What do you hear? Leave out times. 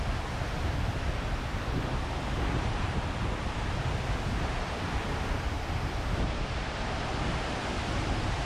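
Steady rushing roar of Khandadhar waterfall, a 244 m drop, heard up close as an unbroken wall of water noise. A rumble of wind buffets the microphone underneath.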